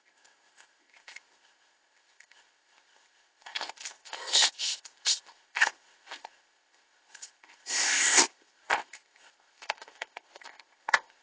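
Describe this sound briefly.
Scattered clicks, taps and short scrapes of a small metal trigger, its pin and hand tools being worked into a wooden flintlock rifle stock.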